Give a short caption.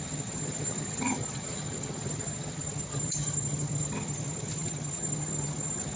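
An insect calling with one steady high-pitched tone throughout, over a low background hum.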